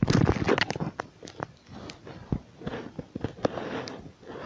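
Close-up rustling of bedding with many sharp clicks and taps at the microphone as a sphynx kitten scrambles and plays against the phone, with a loud bump about a quarter second in.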